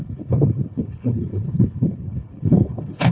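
A moving golf cart on a paved path: uneven low rumbling and thumping of wind buffeting the microphone, mixed with the cart's rattles and knocks, and one sharp click about three seconds in.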